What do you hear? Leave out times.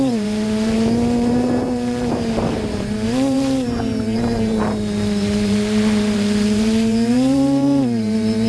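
FPV multirotor drone's electric motors and propellers humming steadily, rising briefly in pitch several times as the throttle is pushed.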